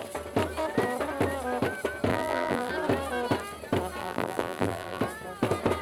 Shivala, Varanasi, Uttar Pradesh, Indien - wedding party
met a wedding procession while walking along the ghats at the ganges (recorded with early OKM binaural and a sony dat recorder)